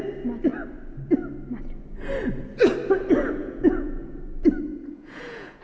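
A woman sobbing into a handkerchief: a string of sharp, catching sobs, each falling in pitch, dying away near the end.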